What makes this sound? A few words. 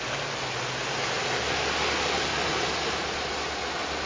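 ocean waves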